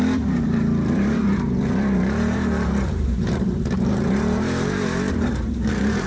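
ATV engine revving up and down over and over under throttle as the quad works in deep mud and bogs down.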